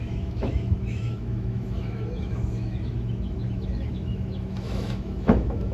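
Outdoor ambience with a steady low hum and small bird chirps. There is a faint knock about half a second in and a louder knock on wood near the end, as someone climbs onto the wooden roof framing.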